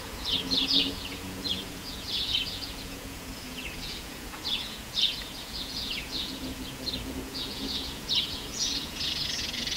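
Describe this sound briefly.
Small birds chirping in quick repeated short notes.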